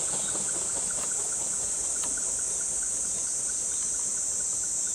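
Cicadas droning steadily at a high pitch, over a faint low rumble from the freight train fading into the distance.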